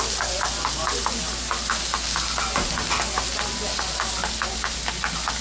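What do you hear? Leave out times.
A utensil clicking rapidly against a metal cup as shredded cabbage and egg are stirred into okonomiyaki batter, over the steady sizzle of pork belly slices frying on a hot iron griddle.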